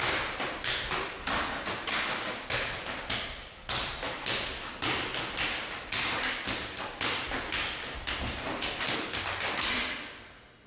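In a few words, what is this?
thumps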